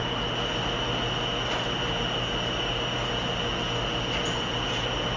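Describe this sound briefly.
Laundromat ambience: the steady drone of running washing machines and dryers, with a constant high whine over a low hum and a few faint clicks.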